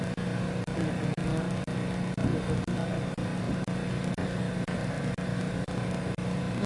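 Steady low mechanical hum of running lab machinery, dipping briefly about twice a second.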